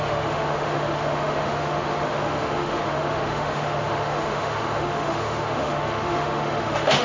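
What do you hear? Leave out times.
A steady low mechanical hum, like a running fan, with a few light clicks and taps as a comb and a flat iron are handled in the hair.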